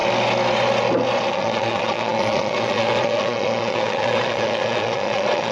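Drain-cleaning machine's motor running steadily while the plugged kitchen stack is being cleared, a constant hum with hiss.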